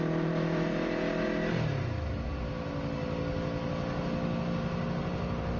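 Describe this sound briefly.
Yamaha YZF-R3's parallel-twin engine through an Akrapovič full-system exhaust, heard on board while riding.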